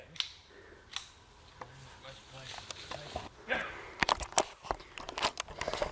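Scattered crackling and clicking of movement in dry leaf litter and handling noise, with a faint low voice in the middle. A quicker run of sharp clicks and knocks comes near the end.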